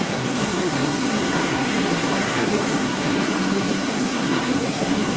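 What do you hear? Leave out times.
Abrasive blasting in a blast cabinet: a steady rushing hiss of air and grit from the blast gun as it strips paint off aluminium parts, with the compressor run at reduced pressure.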